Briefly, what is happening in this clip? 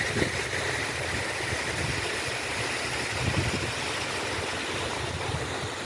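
Wind buffeting the microphone in irregular gusts over a steady hiss of fountain spray.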